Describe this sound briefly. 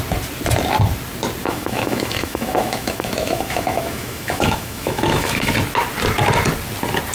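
Yellow Labrador puppy gnawing a hard chew, with irregular clicks and scrapes of teeth on the chew.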